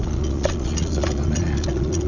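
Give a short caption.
Honda Odyssey driving slowly, heard from inside the cabin.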